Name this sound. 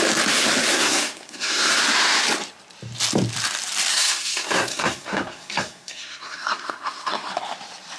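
packaging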